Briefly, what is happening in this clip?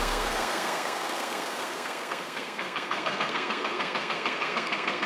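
Rushing mountain stream fading out.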